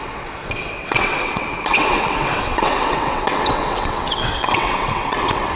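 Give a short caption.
Tennis rally on an indoor hard court.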